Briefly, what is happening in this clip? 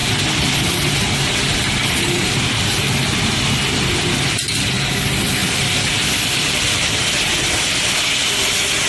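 Automatic screw cold heading machines running: a steady, dense mechanical clatter with a strong high hiss, and small metal screws clinking as they drop into the collection tray.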